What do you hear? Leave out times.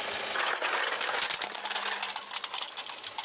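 A car engine idling while its tyre creeps over toys on rough concrete, with several spells of cracking and crunching as the toys are crushed under the tyre.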